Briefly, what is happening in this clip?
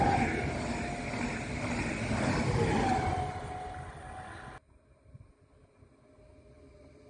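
Electric multiple-unit trains passing close by on the track.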